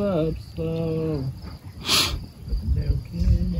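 A person's voice making long wordless held notes, each dropping in pitch at its end, followed by a short hiss about two seconds in and softer low vocal sounds near the end.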